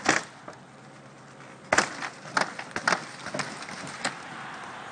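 Asphalt shingles and roof boards crunching and cracking under footsteps on a caved-in roof: one sharp crack near the start, then a run of sharp cracks from about two seconds in, the loudest first.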